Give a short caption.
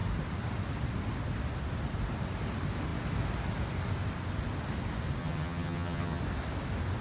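Waterfall swollen by heavy rain, a high volume of floodwater pouring over the crest and churning below in a steady, unbroken rush.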